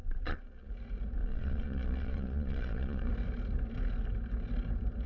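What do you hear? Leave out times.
Steady low rumble of wind and road noise on the microphone of a camera travelling on a fixed-gear bicycle through city traffic.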